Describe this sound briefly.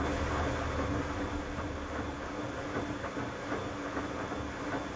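Bosch Logixx WFT2800 washer dryer in its main wash: the drum motor hums steadily while the load tumbles.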